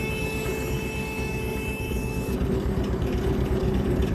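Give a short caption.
Tractor engine running steadily and driving a PTO-powered chain round baler, with an even low pulsing throughout.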